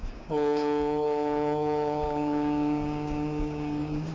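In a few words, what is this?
chanting voice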